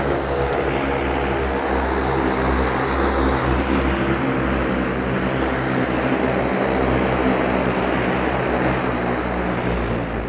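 EHang 184 passenger drone's eight electric rotors running with a steady droning hum as it hovers low and sets down, then spinning down and fading out in the last two seconds after touchdown.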